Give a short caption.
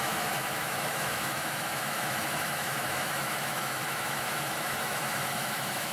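Homemade water-driven Clem engine running at speed on its big injector: the drum spinning fast with a steady, loud screaming rush of water spray and whirr.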